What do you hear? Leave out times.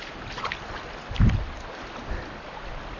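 Shallow, rocky river running and rippling over stones, with a few low gusts of wind on the microphone.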